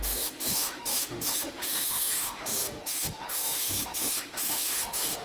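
Pneumatic underbody-coating spray gun hissing in short repeated bursts, about two a second, as the trigger is pulsed to spray anti-rust coating onto the car's underside.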